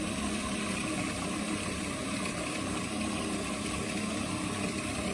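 Electric food processor motor running steadily, its blade churning beef mince with green coriander, chillies, onion and spices.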